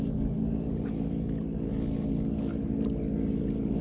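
The engine of a jukung outrigger boat running at a steady speed, an even drone that doesn't change.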